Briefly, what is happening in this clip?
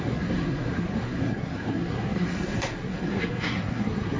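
Scania K310UB bus's 8.9-litre five-cylinder Scania DC9 diesel and ZF Ecomat six-speed automatic driveline running under way, heard on board.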